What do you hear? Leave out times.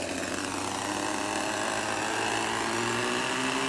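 Radio-controlled model helicopter's small engine and main rotor running, the pitch rising slowly as it spools up toward lift-off.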